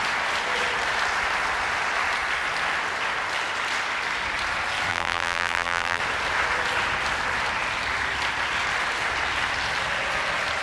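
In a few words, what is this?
audience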